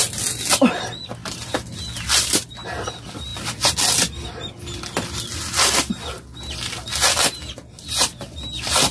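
Fibrous coconut husk being ripped off by teeth and hands: a series of short, irregular tearing rips, about one every second. The husk's fibres cling to the shell, which makes the stripping hard.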